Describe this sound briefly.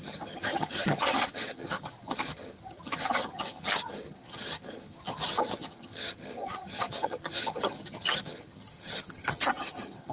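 Irregular knocks, taps and short scrapes of wooden boards and hand tools being handled and set down on a wooden workbench.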